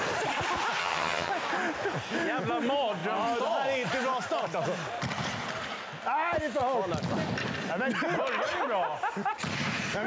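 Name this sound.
whistle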